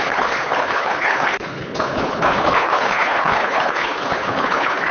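Audience applauding, a dense crackle of many hands clapping that breaks off briefly about one and a half seconds in, then carries on.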